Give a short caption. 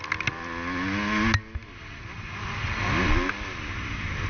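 Motocross bike engine heard from on board, revving up and down as the rider works the throttle and gears.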